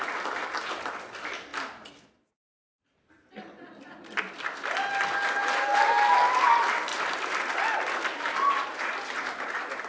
Various Theatre Applause
Various medium sized audience applauses.
applause, clapping